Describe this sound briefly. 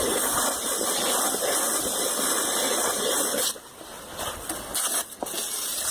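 Water jetting from a garden hose spray nozzle onto a diesel intake manifold and the paving around it, rinsing out its oily soot deposits.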